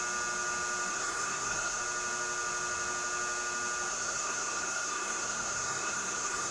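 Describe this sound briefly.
A steady electrical hum and whine, several unchanging tones sounding at once, with a few faint ticks.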